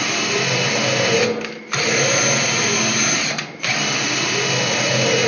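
Cordless battery drill spinning the mill's new Y-axis ball screw, driving the table along. The motor runs in three spells of about two seconds with brief stops between them, its pitch rising and easing within each spell.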